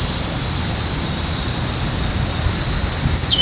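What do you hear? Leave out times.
Insects trilling steadily in a high-pitched, pulsing chorus over a low rumble.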